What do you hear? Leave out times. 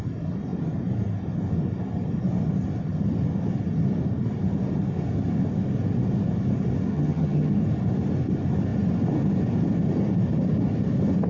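Passenger train running on the track, heard from aboard a coach as it pulls out of a station and gathers speed.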